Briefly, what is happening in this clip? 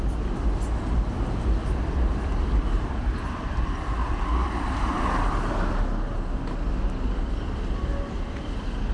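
Road traffic: a steady low engine rumble with vehicles passing by.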